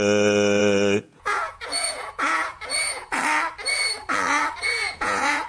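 A man's voice attempting to sing, judged beforehand as hopelessly off-key. He holds one loud 'aaa' note for about two seconds, then breaks into about eight short bursts, each under half a second.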